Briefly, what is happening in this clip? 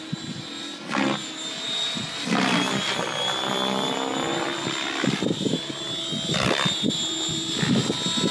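Mikado Logo 600 electric radio-controlled helicopter flying aerobatics: its Spinblades 610 main rotor blades and electric motor give a high whine and a rotor noise that rise and fall in pitch and loudness as it swings through manoeuvres. Several sudden loud swells come through.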